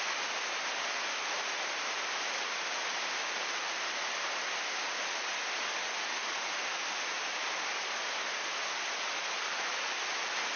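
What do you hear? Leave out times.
Heavy rain falling steadily on greenhouse roofing of UV plastic sheeting, 80 micron thick: a dense, even hiss of rain that holds level without let-up.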